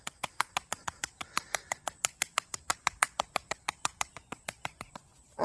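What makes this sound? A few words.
patting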